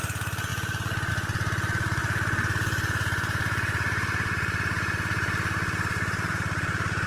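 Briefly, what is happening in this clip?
Honda WB20XD petrol water pump's small four-stroke engine running steadily, with water spraying from the pump's outlet assembly.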